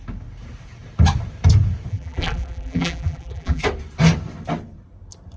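Broom sweeping the bare floor of a van, a run of irregular scraping strokes and knocks about every half second, the two loudest about one and one and a half seconds in.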